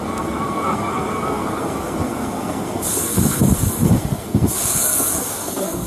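Electric multiple-unit train running by: a steady rumble with a faint whine. About three seconds in come several heavy knocks and two spells of loud hiss.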